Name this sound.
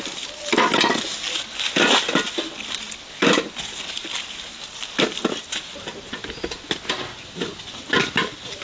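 knocking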